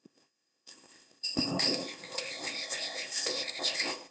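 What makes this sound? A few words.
spoon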